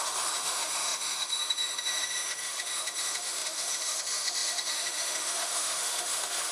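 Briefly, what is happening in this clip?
Forrest Model 204 bandsaw, its one-inch, 3-tooth-per-inch hook tooth blade running at about 3,000 feet per minute, cutting steadily through the thick hard cardboard core of a wound polypropylene film roll. A continuous cutting noise with high, steady whining tones over it.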